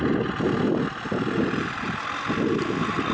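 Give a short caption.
Kubota M6040SU tractors' diesel engines running under load as they pull trailers loaded with rice sacks, the engine note rising and falling in pitch.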